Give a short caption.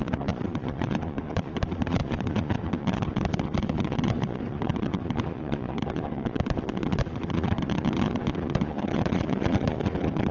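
Fireworks display.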